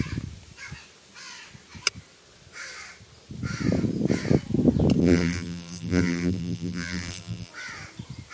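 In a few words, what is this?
crow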